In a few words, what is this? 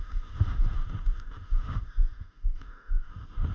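footsteps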